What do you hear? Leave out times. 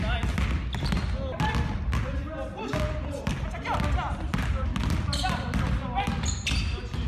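Basketballs dribbled hard and fast on a hardwood gym floor: a dense, irregular run of bounces from several players at once.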